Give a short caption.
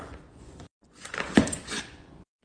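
Close-up handling of iMac packaging: fingernail taps and clicks on the cardboard box, with paper and card sliding and rustling. It comes as about ten short bursts, each broken off by an abrupt cut.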